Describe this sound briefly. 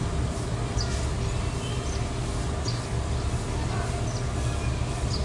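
Diesel passenger train standing at the platform with its engine idling, a steady low rumble and hum. Short high bird chirps come and go over it.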